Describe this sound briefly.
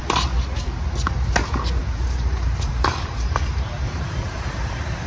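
Tennis ball struck by rackets and bouncing on a hard court during a rally.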